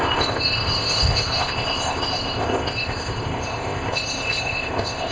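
Bells ringing, several steady high tones that carry on with brief breaks, over low wind rumble on the microphone.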